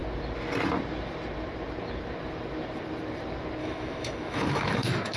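Handling noises as the engine oil drain plug is spun out by hand over a drain pan: a brief knock about a second in, then a louder clatter of knocks near the end as the plug comes free and the oil lets go.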